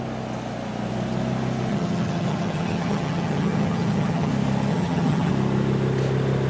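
Lamborghini Huracán's 5.2-litre V10 idling steadily, a little louder from about halfway through.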